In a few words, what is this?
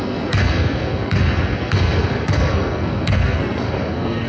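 basketball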